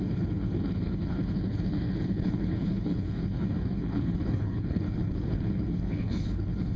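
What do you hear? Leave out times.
Steady cabin noise of a passenger airliner on descent: a low, even drone of engines and rushing air with no change in level.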